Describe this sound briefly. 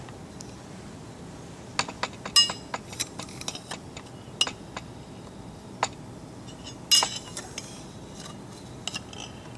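Metal spatula clinking and scraping against a glass dish as it stirs wet sand under water: irregular sharp taps and clinks, some ringing briefly, coming in clusters with short pauses.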